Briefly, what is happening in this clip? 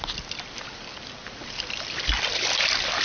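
Topwater musky lure being retrieved across calm water, with faint splashing and small ticks.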